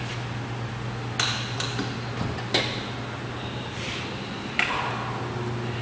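Sharp metallic clicks and clunks, about five over the first five seconds, the loudest near the middle, as the stainless-steel electrical box door is swung shut and latched, over a steady low hum.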